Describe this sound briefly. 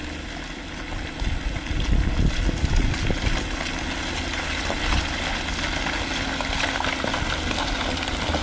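A Caterpillar 140M motor grader's diesel engine running steadily.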